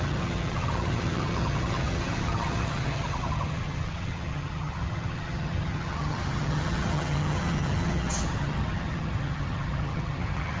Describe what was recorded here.
In the park, bird and Traffic Noise, Rode NT4+Zoom H4n